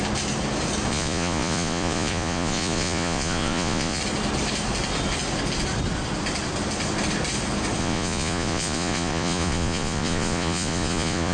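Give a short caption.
Electric arc welding on a steel pipe-to-plate joint: the arc crackles and sizzles steadily with no break.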